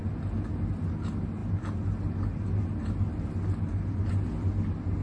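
Steady low hum of an electric fan running, with a few faint clicks from chewing and a fork.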